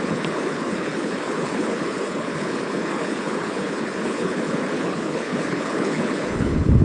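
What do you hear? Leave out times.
Fast-flowing river rushing past as a steady wash of water.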